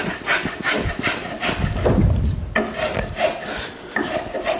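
Metal spokeshave cutting along the faceted handle of a wooden spoon, knocking down the peaks between the facets. It makes a quick series of short scraping cuts, up to about four a second, with brief pauses between runs.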